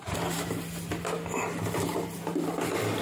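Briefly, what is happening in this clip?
Irregular clicks, knocks and plastic clatter as a blender's plastic base is handled and its screws are driven with a screwdriver.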